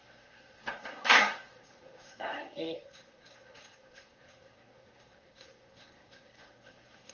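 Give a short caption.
Thinning shears snipping through a Cocker Spaniel's coat, an irregular run of soft clicks as the coat is tipped.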